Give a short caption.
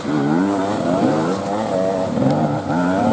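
Enduro dirt bike engines revving in uneven bursts, the pitch sweeping up and down with each blip of the throttle as the bikes pick their way over a rough, steep trail.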